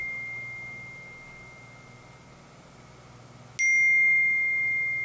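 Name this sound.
phone notification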